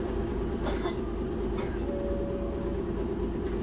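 Cummins diesel engine of a Volvo Olympian double-decker bus running steadily, a loud low drone heard from the lower saloon as the bus travels.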